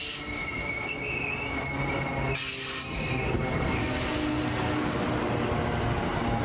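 Amtrak Coast Starlight passenger cars rolling past close by: a steady rumble of steel wheels on rail, with high-pitched wheel squeal through the first half.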